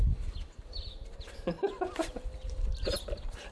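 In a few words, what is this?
dog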